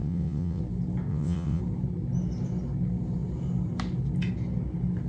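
Steady low electrical-sounding room hum, with faint rustles and a few small clicks as hands gather long hair back into a bun. A faint, brief high squeak comes about halfway through.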